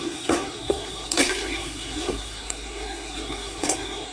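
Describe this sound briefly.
Irregular sharp knocks and clicks of cooking utensils, about a dozen in all, over a steady hum.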